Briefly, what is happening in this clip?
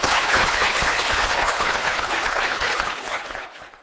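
Audience applauding.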